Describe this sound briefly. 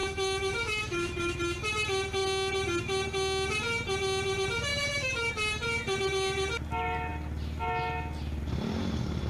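A toy RC pickup's sound module playing a multi-tone telolet horn tune in two long passages, over a steady low engine hum. Between the passages the electric drive motor whines up and down as the truck moves.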